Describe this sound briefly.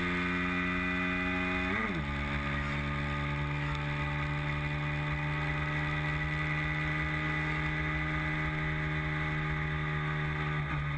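Racing motorcycle engine running hard, recorded from an onboard tail-mounted camera with wind rushing over the microphone.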